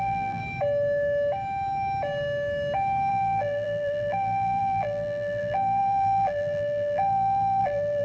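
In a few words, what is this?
level crossing alarm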